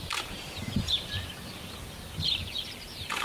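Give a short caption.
Birds chirping and singing, many short high calls throughout. A few short, sharp noises break in.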